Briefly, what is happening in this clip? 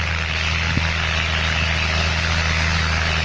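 New Holland TS6.125 tractor's diesel engine running steadily as the tractor approaches, growing louder.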